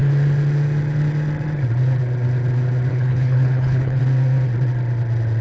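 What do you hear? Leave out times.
Kawasaki ZX-10R inline-four sportbike engine under way with wind noise on the microphone, its pitch falling as the bike slows.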